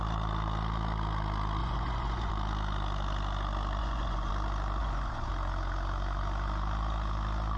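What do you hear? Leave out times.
Oliver tractor engine running steadily under load while pulling a moldboard plow through sod.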